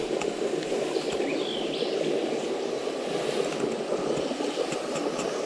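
Steady rushing of creek water through a small current, with a few faint bird chirps over it.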